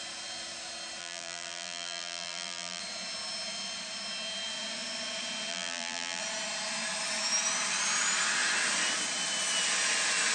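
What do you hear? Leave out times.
Pilatus PC-24's two Williams FJ44-4A turbofans whining at taxi power as the jet moves close past.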